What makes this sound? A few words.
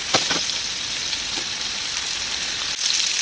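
frying fish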